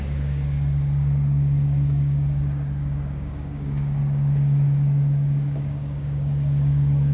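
Steady low hum of an idling engine, holding a fixed pitch while its level slowly swells and eases.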